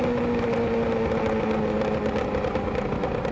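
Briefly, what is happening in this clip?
Motorcycle engine and exhaust under way, the note slowly sinking as the rider eases off.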